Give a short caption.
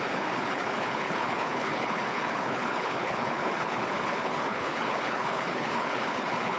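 Steady rain falling on a roof, an even, unbroken hiss of drops at a constant level.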